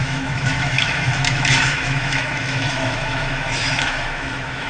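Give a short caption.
Ice hockey play heard from behind the goal: skates scraping the ice and sticks and puck clacking.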